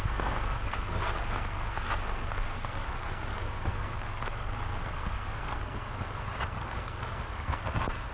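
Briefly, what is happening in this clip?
Steady hiss and low hum of an old optical film soundtrack.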